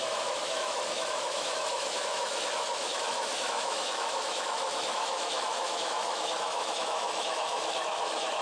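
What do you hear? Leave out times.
An HO scale Southern Pacific GS-4 model steam locomotive's DCC sound decoder plays simulated steam locomotive running sounds through the model's small speaker, a steady hiss that grows slowly louder as the locomotive approaches.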